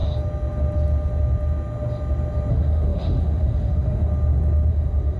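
Shunting locomotive running slowly along the track, heard from its cab: a steady low rumble with a constant whine, and brief higher hissing or squealing sounds a few times.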